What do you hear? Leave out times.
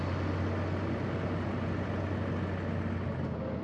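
Tractor engine and silage blower running steadily under load as haylage is blown up the pipe into a tower silo.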